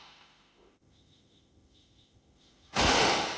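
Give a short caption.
Three shots from a .40-caliber pistol.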